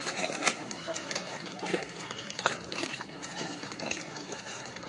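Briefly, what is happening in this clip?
Small sea waves lapping and splashing around a camera held at the water's surface, with irregular little splashes and drips, over a steady faint hum.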